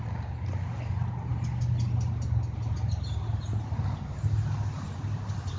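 A steady low engine rumble from distant traffic or an idling locomotive. Over it, from about one and a half seconds in, come light crunching clicks of footsteps on gravel ballast.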